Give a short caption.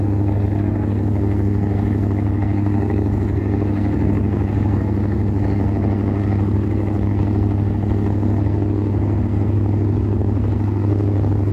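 Boat engine running at a steady speed: a loud, even drone with a strong low hum that holds without change.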